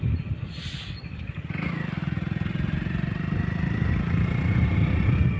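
A vehicle on the move: steady engine and road rumble, with a high whine that comes in about two seconds in, dips, then slowly rises.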